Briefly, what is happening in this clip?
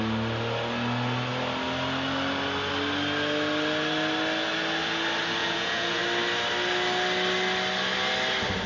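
Porsche 992 Carrera S twin-turbo 3.0-litre flat-six running through an Armytrix aftermarket exhaust at full throttle on a chassis dyno.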